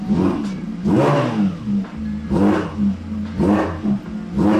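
Porsche 992 GT3's naturally aspirated 4.0-litre flat-six, stationary with the sport exhaust mode on, blipped about five times in quick succession. The second rev is the biggest, and it drops back to idle between blips.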